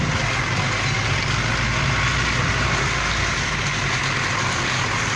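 4x4 engines running at low speed on a dirt track, a steady low drone over an even hiss.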